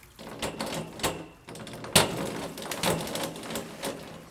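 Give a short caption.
A diving springboard clattering as the diver takes off.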